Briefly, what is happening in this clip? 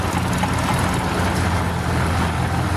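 Lorain 80-J cable shovel's diesel engine running steadily under load as it digs.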